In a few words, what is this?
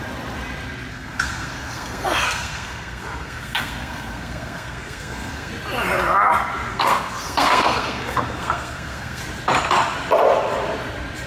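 leg press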